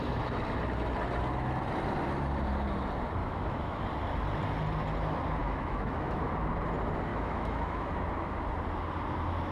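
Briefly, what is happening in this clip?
Street traffic heard from a bicycle: a steady mix of car engines and tyre noise.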